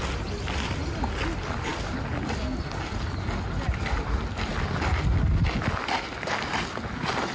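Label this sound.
footsteps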